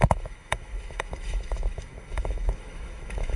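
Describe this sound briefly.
Mountain bike riding over a rough dirt trail, heard from a helmet-mounted camera: rattles and knocks from the bike over bumps above a low rumble of tyres and wind.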